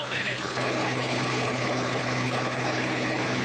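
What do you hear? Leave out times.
The small gasoline engine of a Keene dry washer's blower running steadily at a constant speed, with its pitch shifting slightly a few times, while dirt is fed through the machine.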